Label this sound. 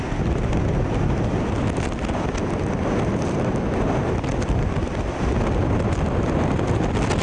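wind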